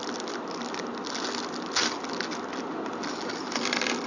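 Clear plastic bag of small building blocks crinkling and rustling as it is handled and opened, with one sharp snap about two seconds in and a flurry of crackles near the end.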